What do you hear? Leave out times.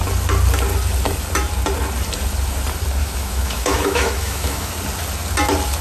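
Battered potato slices frying in hot oil in a kadhai, a steady sizzle. A few taps and scrapes of a steel spatula against the pan.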